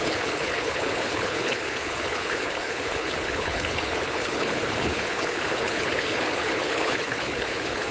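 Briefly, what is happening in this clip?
Heavy rain falling steadily on a tin roof, with runoff streaming off the roof edge.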